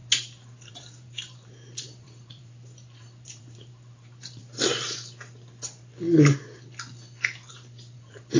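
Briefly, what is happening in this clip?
Close-miked eating sounds: chewing, lip smacks and small irregular clicks as boiled shrimp and mussels are picked apart by hand from their shells.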